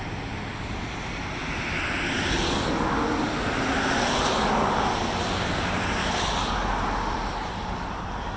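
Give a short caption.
Road traffic on a city boulevard: cars passing one after another, each swelling and fading.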